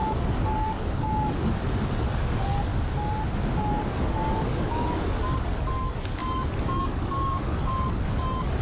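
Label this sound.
variometer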